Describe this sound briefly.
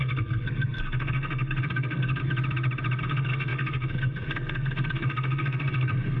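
Race car engine idling, loud and steady.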